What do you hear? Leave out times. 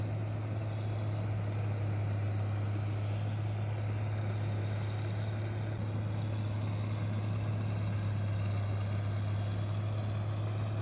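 Camera drone's propellers whirring steadily.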